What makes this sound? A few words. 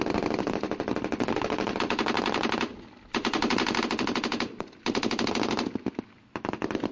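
machine gun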